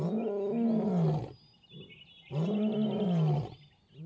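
Male lion roaring: long, deep calls that each rise then fall in pitch, about two and a half seconds apart, with a third call starting near the end.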